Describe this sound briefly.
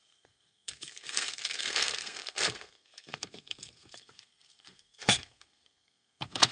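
Rummaging through plastic storage totes: hard plastic lids knocking and sliding, with rustling of packed items, in irregular bursts with short pauses.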